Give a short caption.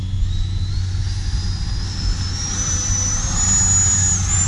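Electric ducted fan of a radio-controlled BAE Hawk jet spooling up for takeoff.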